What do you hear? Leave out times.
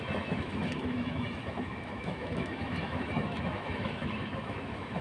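Indian Railways passenger train of red LHB AC coaches rolling past close by: a steady rumble of wheels on rails, with occasional clicks at the rail joints.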